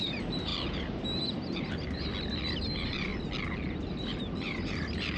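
A large flock of birds calling over open water: many short, overlapping high calls, mostly falling in pitch. A steady low rush runs underneath.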